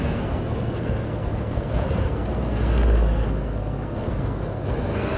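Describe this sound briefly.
Automatic scooter's engine and CVT drive running while riding.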